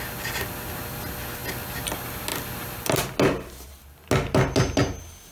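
A small hammer tapping thin glued mahogany strips down into a split in a mahogany tabletop: six light knocks in the second half, two and then four in quick succession.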